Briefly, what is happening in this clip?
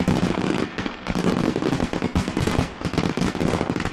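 Italian-style aerial fireworks display.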